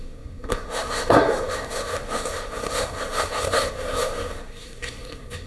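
Twisted dough being rolled and pressed in a metal tray of bread crumbs: a dry rustling and scraping of crumbs with many small crackles, and one sharp knock about a second in. The rustling stops after about four and a half seconds.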